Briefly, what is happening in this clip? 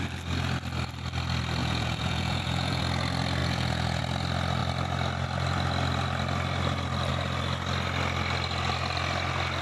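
Tractor diesel engines running steadily under load while pulling tillage implements through wet paddy mud: a Sonalika DI-50 RX.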